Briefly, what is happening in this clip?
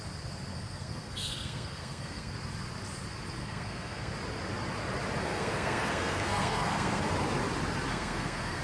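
A motor vehicle's engine running as it passes.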